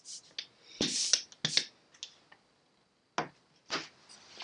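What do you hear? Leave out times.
Irregular knocks and clunks of a cast-iron printing press and its lever being worked by hand.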